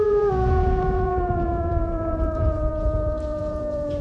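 A wolf howling: one long howl that begins abruptly and sinks slowly in pitch, over a low rumble.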